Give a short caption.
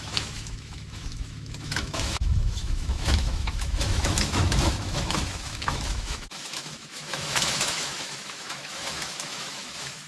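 Dry brush, leaves and branches rustling, crackling and snapping as overgrown undergrowth is cleared by hand and with a long-handled tool.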